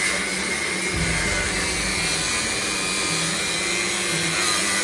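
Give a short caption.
Corded angle grinder cutting into the steel door edge of a safe.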